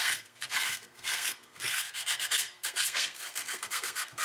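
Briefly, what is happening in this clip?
Hand sanding of a maple harpsichord case with 220-grit gold sandpaper, rubbing back and forth.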